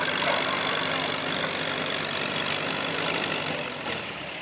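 Allis-Chalmers WD tractor's four-cylinder engine running steadily while hitched to a loaded pan sled, easing off a little near the end.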